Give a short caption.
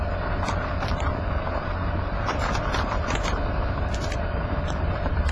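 Road noise from beneath a Nissan Kix driving on an unpaved road: a loud, steady low rumble of the tyres and wind under the car, with a steady hum and frequent sharp clicks of grit and small stones striking the underbody.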